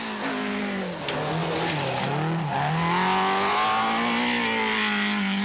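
Talbot Sunbeam Lotus rally car's engine under way: the engine note drops and wavers as the driver lifts off about half a second in, then climbs back up about two and a half seconds in and holds steady.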